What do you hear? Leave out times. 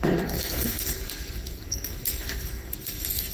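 Steel load-securement chain clinking and rattling as it is handled and folded in gloved hands, with scattered irregular clicks of links knocking together.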